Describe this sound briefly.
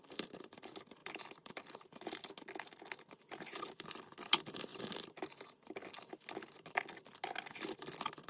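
Photocards and plastic binder sleeves being handled: irregular crinkling and rustling of plastic with light taps and clicks as cards are slid into pockets.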